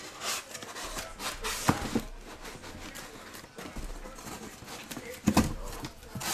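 Cardboard case being unpacked by hand: rustling and scraping of cardboard and shrink-wrapped card boxes, with a few knocks as boxes are pulled out and set down. The loudest knocks come about one and a half seconds in and again about five seconds in.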